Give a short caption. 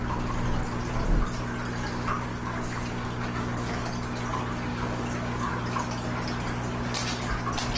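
Water running steadily, with a low steady hum beneath it.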